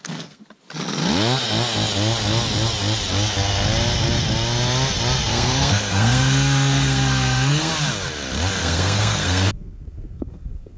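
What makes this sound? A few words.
snowmobile engine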